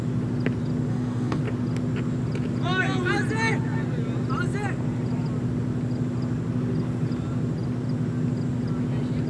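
A sharp knock of the ball about half a second in, then cricket fielders and the wicketkeeper shouting an appeal about two and a half seconds in, with a shorter shout about a second later. A steady low hum runs underneath.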